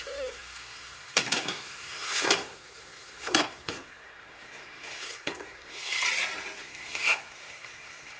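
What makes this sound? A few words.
ladle stirring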